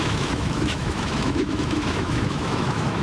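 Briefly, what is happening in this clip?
Strong wind buffeting a tent, a steady rushing rumble.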